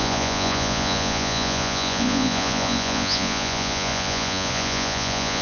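Steady hiss of a camcorder recording outdoors, with a sharp click about a second in and a short run of low notes about halfway through.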